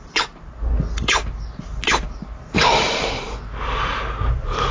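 Felt-tip marker on a whiteboard: a few short sharp clicks and taps, then the tip rubbing across the board in longer strokes from about two and a half seconds in.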